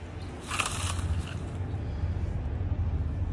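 A short rustle and crackle of dry dead stems being pulled out of a planter by a gloved hand, about half a second in, over a steady low rumble.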